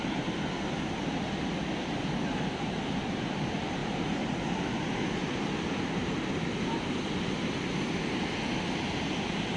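Rushing mountain river water: a steady, unbroken roar of fast water tumbling over rocks.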